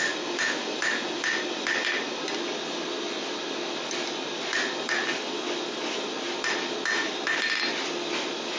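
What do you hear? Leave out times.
Hand hammer forging hot steel on an anvil.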